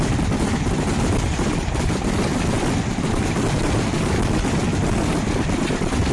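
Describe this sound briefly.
Aerial fireworks barrage: a dense, continuous rattle of bursting shells and crackling stars, like rapid gunfire.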